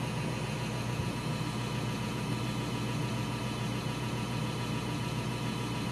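Steady low hum and hiss with no distinct events: background room or recording noise.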